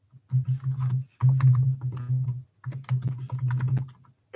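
Typing on a keyboard: fast runs of key taps in several bursts with short pauses between them.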